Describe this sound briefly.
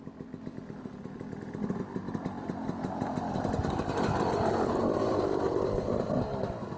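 Off-road dirt bike engines revving as they climb a rocky trail.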